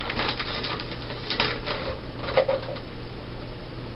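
Clear plastic packaging crackling and clicking in the hands as it is worked open and a PCI Express FireWire card is slid out, a few sharper crackles among soft scattered ones, over a low steady hum.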